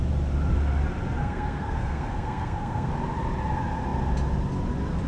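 Car driving on a road-course track: steady engine noise with a wavering high whine running above it.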